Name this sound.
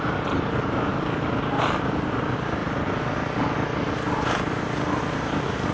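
engine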